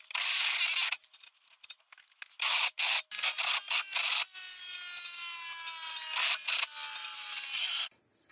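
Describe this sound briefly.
Electric drill with a home-ground countersink cutter chamfering a bolt hole in a metal adaptor plate.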